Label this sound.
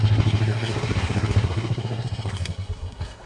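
motorcycle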